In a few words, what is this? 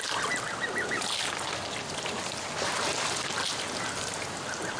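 goose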